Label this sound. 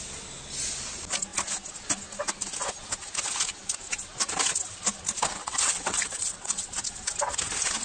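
coffee capsules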